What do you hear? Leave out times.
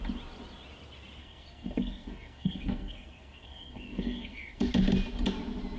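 Small birds chirping faintly outdoors, with a series of knocks, clicks and rubbing from the camcorder being handled close to the mic.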